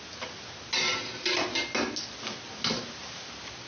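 A string of light, sharp clicks and clinks, about six in two seconds starting about a second in: communion cup trays being handled on the communion table.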